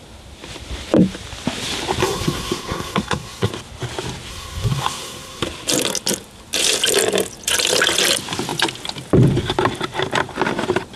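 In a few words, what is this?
hand saw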